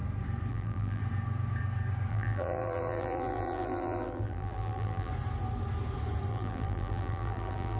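Diesel locomotives of a BNSF freight train passing close by with a steady low engine rumble and wheels on the rails. About two and a half seconds in, a locomotive's multi-chime air horn gives one blast of nearly two seconds.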